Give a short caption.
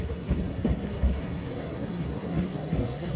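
TILO Stadler FLIRT electric multiple unit running past on the rails: a low wheel-and-rail rumble with irregular sharp knocks over the rail joints and a thin, steady high-pitched squeal from the wheels.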